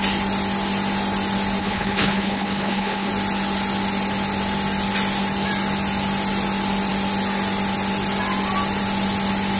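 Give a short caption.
Steady electrical mains hum over a hiss.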